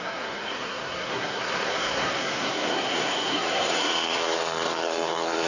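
A motor vehicle's engine passing by, growing louder to a peak about four and a half seconds in and then fading, over a steady hiss of background noise.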